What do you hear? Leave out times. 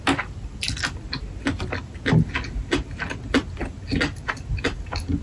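Close-miked chewing with lip smacks.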